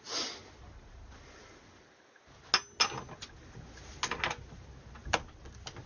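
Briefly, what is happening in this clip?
Ratchet wrench clicking and metal tools clinking as a rotor puller is fitted and turned in the alternator rotor of a 1977 Kawasaki KZ650 engine. The clicks are irregular, some ringing briefly.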